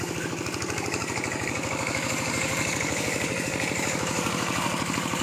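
Engine of a two-wheel walking tractor (hand tractor) running steadily in a flooded rice paddy, with an even, fast chugging rhythm.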